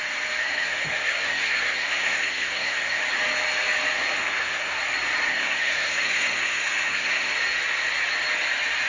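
Vacuum cleaner running steadily.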